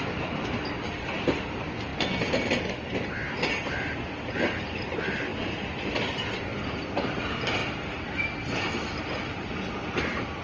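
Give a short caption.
Passenger train coaches rolling past at low speed, a steady rumble with the wheels clicking over the rail joints and a few brief faint wheel squeals.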